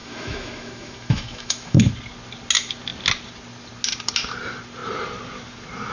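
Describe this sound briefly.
Scattered light clicks and clacks of hand tools and small metal hardware being handled.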